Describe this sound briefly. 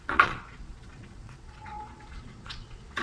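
Silicone spatula stirring thick gravy in a frying pan: soft scrapes and wet squelches.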